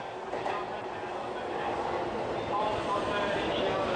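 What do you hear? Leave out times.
JR East E233-1000 series electric commuter train pulling out of a station and running close past the platform, a continuous loud rolling rush of wheels and cars as it gathers speed.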